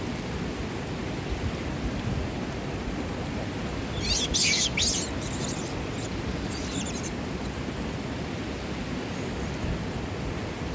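Steady rushing noise of flowing hot-spring water, with a short burst of high bird chirps about three and a half to six and a half seconds in.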